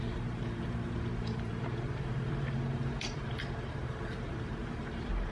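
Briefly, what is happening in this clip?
A person chewing a mouthful of lobster roll.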